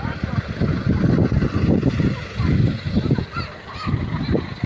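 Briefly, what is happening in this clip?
Wind gusts buffeting the phone's microphone.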